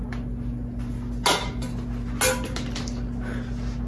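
A steady low electrical hum, with two sharp clicks about a second apart near the middle.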